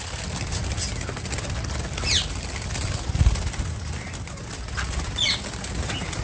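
Diamond doves flapping their wings as they take off and fly about inside an aviary. Two short high falling chirps come through, one a couple of seconds in and one past the middle.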